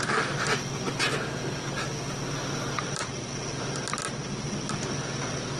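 Handling noise from a handheld inspection camera and its probe: a few sharp clicks and knocks, the loudest about three seconds in and again about four seconds in, over a faint steady hum.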